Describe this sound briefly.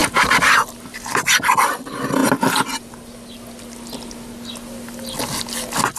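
Knife slicing through a cooked beef steak on a wooden cutting board: moist cutting and scraping strokes with sharp knocks as the blade meets the board.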